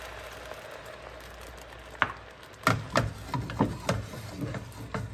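Sauce sizzling softly in a hot frying pan, then, from about two seconds in, a run of sharp knocks and clatters as the pan is shifted and shaken on the metal grate of a gas stove.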